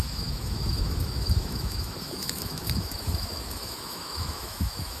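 Crickets chirping in a steady high trill over an uneven low rumble, with a couple of faint crackles from a burning wood campfire about two and a half and three seconds in.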